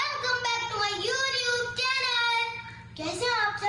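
A young girl singing, holding long notes that slide up and down in pitch, with a brief break about three seconds in.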